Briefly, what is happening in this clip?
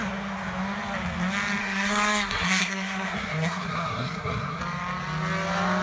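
Rally car engines revving hard as the cars race past, the pitch climbing and dropping again and again with throttle and gear changes.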